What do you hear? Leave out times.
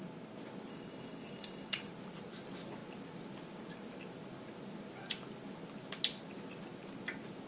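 A person chewing a bite of soft taco close to the microphone.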